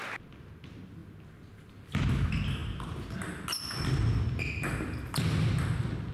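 Table tennis rally: the ball pinging off rackets and the table in a run of sharp ringing clicks, echoing in a large hall. It is fairly quiet for the first two seconds before the hits start.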